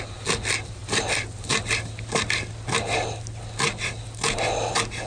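Kitchen knife chopping fresh dill and parsley on a wooden cutting board: a steady run of sharp knocks of the blade on the board, about one every half second.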